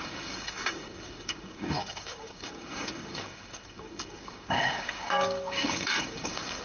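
Metal plates and a spoon clinking and scraping as people eat by hand, with scattered light clicks and a busier cluster of clinks about four and a half seconds in.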